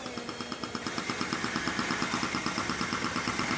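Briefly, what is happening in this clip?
Excavator-mounted hydraulic breaker hammering asphalt in rapid, evenly spaced blows.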